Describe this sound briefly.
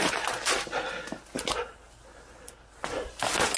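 Footsteps crunching through dry fallen leaves and brushwood, with twigs snapping and branches scraping against clothing, uneven and crackly.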